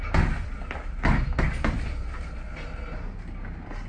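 Gloved punches landing on a hanging heavy bag: a quick run of about four blows in the first two seconds, then quieter.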